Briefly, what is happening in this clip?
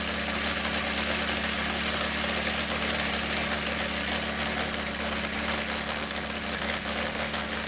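Valveless pulse jet engine running steadily: a loud, deep, continuous drone.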